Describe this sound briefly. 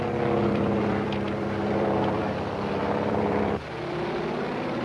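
Propeller airplane's piston engine droning steadily in flight, its pitch slowly shifting.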